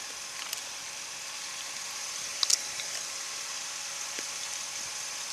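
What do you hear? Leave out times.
Steady background hiss with a faint hum under it, broken by a few light clicks.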